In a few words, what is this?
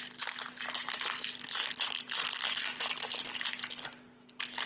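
card wrapper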